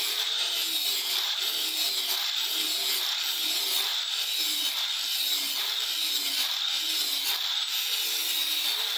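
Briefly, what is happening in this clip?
Handheld angle grinder with an abrasive disc grinding the steel blade of a long bolo, a steady grinding hiss over the motor's whine. The motor pitch keeps dipping and recovering as the disc is worked along the blade.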